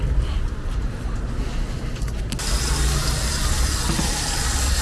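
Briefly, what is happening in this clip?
A garden hose with a hose-end cleaner sprayer spraying onto an AC condenser coil.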